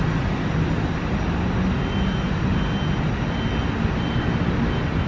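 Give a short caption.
Steady rumble of city road traffic with no single event standing out.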